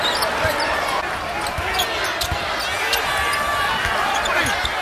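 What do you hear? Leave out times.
Indoor basketball game sound: crowd chatter and court noise.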